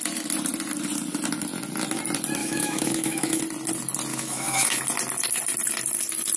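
Water pouring in a steady stream from a plastic jug into a small plastic container, splashing and gurgling as the container fills.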